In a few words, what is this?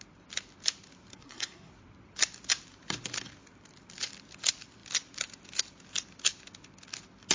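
Rubik's cube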